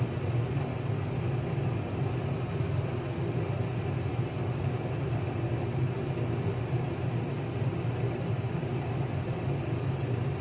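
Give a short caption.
Steady low background hum and rumble with a faint hiss, even throughout with no distinct knocks or clicks.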